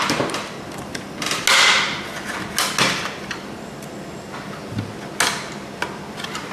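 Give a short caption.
Irregular plastic clicks, knocks and short scrapes from an HP Pavilion dv6000 laptop's plastic case being handled and taken apart.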